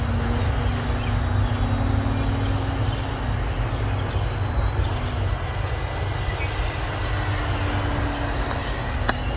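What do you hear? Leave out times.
Distant RC aerobatic plane's motor droning, its pitch wavering slightly as the plane flies around, under a steady low rumble of wind on the microphone.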